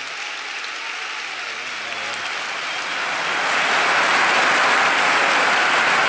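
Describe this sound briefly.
Large crowd applauding.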